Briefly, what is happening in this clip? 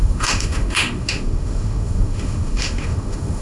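Light metal clicks and taps as small parts are fitted by hand onto the cam sprocket of a Pontiac 350 engine.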